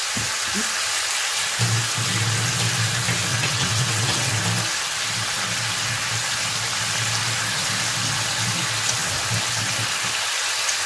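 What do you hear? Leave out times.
Bacon frying in an open pan: a steady sizzling hiss with occasional small pops of grease.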